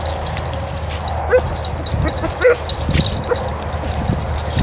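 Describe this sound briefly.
Beagles giving tongue on a rabbit trail.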